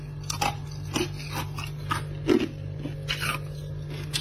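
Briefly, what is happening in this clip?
Freezer frost crunching.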